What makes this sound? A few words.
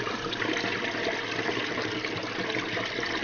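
stream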